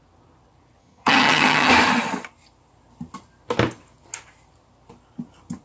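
Countertop electric blender blending tomatoes in one short burst of a little over a second, its sound dying away as the motor stops. A few light knocks and clicks follow.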